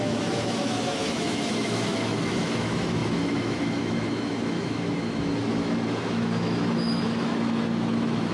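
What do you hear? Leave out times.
205-series electric commuter train pulling into a platform and slowing, with the steady running noise of the cars passing close by. Whines fall in pitch as it brakes.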